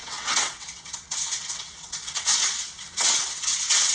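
Cookie dough being stirred by hand in a bowl with a spoon: irregular scraping, crunching strokes that come faster and louder in the second half.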